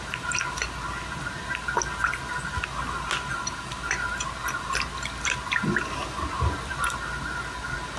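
Glass jar shaken by hand, giving faint, irregular small clicks and a couple of soft knocks.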